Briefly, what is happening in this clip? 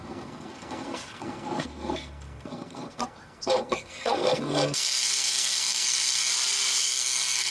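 Hand work on a steel knife handle: irregular file or abrasive strokes scraping the metal, with clusters of sharper clicks.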